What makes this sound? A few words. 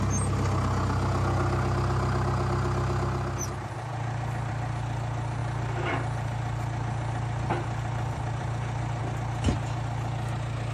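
loader engine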